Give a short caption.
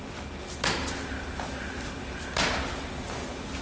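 Kettlebell swings.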